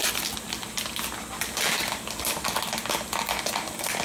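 Clear plastic wrapping around a wax melt pan crinkling as it is handled, in a run of irregular crackles.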